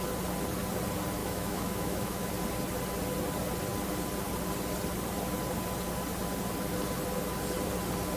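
Steady hiss with a constant low hum and a faint steady tone, unchanging throughout with no distinct events.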